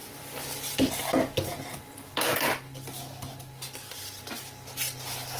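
A painted canvas being handled and set down on a paper-covered table, with a few sharp knocks, the loudest about one and two seconds in, and paper cutouts rustling as they are moved.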